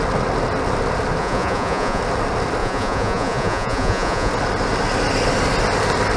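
Jeep driving at highway speed in heavy rain, heard from inside the cab: a steady mix of engine, tyres on wet pavement and rain on the vehicle.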